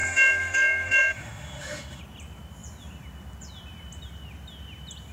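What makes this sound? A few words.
crossing bell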